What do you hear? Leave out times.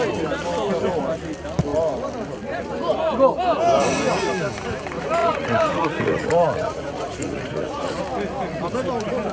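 Many voices shouting and calling over one another in the open air: footballers and onlookers during an amateur football match as play surges toward goal.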